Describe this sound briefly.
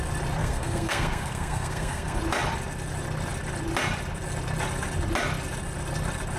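Farm post driver, mounted on a Weidemann loader, hammering a steel sheet pile into the ground.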